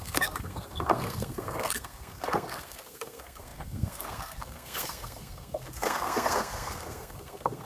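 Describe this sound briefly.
Cast net being hauled out of the water into a small boat: water splashing and streaming off the mesh, with knocks and low thumps against the hull.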